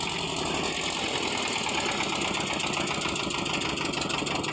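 Air-cooled twin-cylinder diesel engine of a ship's emergency fire pump running steadily, with a fast, even beat.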